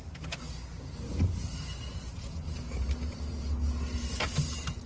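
Inside the cab of a 2018 Ram 1500 pickup pulling away at low speed: a steady low engine and road rumble, with three sharp clicks inside the cab.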